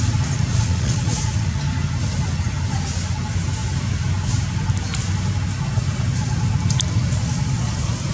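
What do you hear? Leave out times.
A steady low rumble of background noise, with a few faint clicks.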